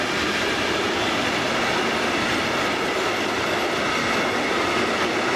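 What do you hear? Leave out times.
Container freight train passing close by behind an electric locomotive: steady wheel and rail noise of the wagons rolling past, with faint high ringing tones over it.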